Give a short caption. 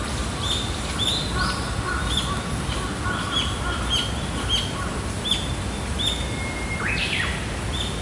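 Small songbirds chirping and singing: many short high chirps scattered throughout.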